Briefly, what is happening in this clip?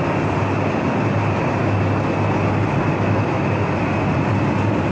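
Steady, even mechanical rushing noise with a low hum underneath, unchanging throughout.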